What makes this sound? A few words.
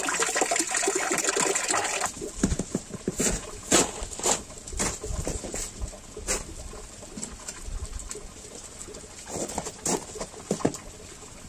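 wood fire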